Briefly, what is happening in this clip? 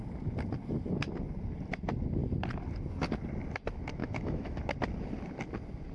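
Skateboard wheels rolling over an asphalt path: a steady, loud rumble.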